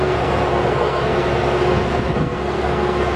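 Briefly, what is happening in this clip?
JCB 3DX backhoe loader's diesel engine running under load as the loader works the mud.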